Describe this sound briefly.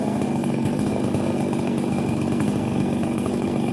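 Small chainsaw running without pause.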